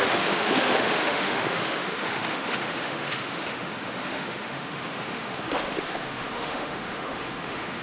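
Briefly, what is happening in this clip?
Ocean surf.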